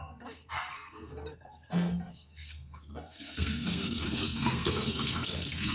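Steady rushing of running water, like a tap, that starts a little over halfway through; before it there are only a few faint, brief sounds.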